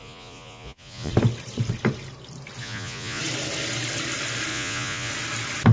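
Shower spray of water hitting a plastic jug and the floor of a plastic bathing tub, a steady rush that starts about halfway through. It follows a few short knocks and ends on a louder bump.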